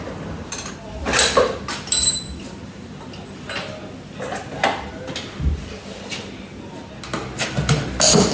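Scattered metallic clinks and knocks of hand tools and parts as a Honda Dio scooter's front wheel is being taken off, a few of them ringing briefly; the loudest knock comes near the end.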